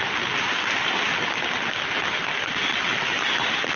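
Steady hissing rush of rain and floodwater, with a few short splashes as people wade through it, the sharpest near the end.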